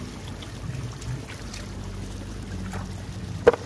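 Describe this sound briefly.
Hands working in shallow muddy water picking up snails, over a steady low hum.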